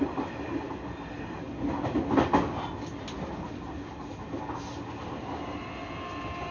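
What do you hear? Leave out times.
Nishitetsu 9000 series electric train heard from inside the car: the Toshiba hybrid-SiC VVVF inverter and enclosed induction traction motors whine in several tones that fall steadily in pitch as the train slows, over a steady running rumble.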